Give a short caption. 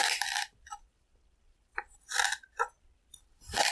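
Kinetic sand being sliced with a wooden knife.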